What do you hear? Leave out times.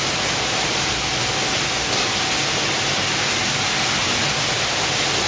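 Steady din of fish-processing machinery running on a ship's factory deck: conveyors and processing machines, with a faint steady hum.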